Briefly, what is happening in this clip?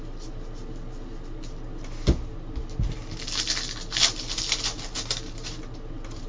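Foil wrappers of trading-card packs crinkling as the packs are torn open and the cards handled.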